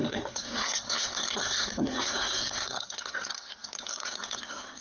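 Foil Pokémon booster pack wrapper crinkling and crackling in the hands as it is picked at to tear it open; the pack is not opening easily.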